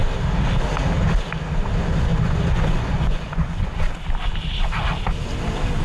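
Jet ski running at speed across open sea: heavy wind rumble on the microphone over the rush of water and spray, with a few sharp knocks as the hull meets the chop.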